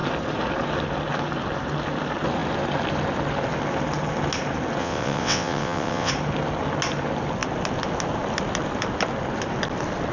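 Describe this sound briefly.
Beef bulgogi and vegetables simmering and bubbling in broth in a wide pan, stirred with a wooden spoon and chopsticks, over a steady low hum.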